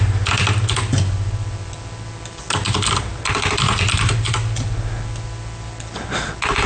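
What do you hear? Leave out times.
Computer keyboard typing.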